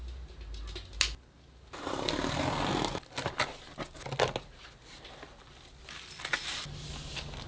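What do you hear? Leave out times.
Clear plastic packaging crinkling and cards rustling as they are unwrapped and handled, with small clicks throughout.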